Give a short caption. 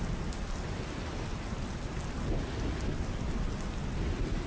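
Wind buffeting the microphone: a loud, continuous low rumble that swells and falls in gusts.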